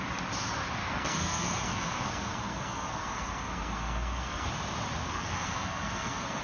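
Diesel articulated truck and semi-trailer driving through a roundabout and pulling away, its engine rumbling steadily and getting louder around the middle. A short hiss of air sounds about half a second in.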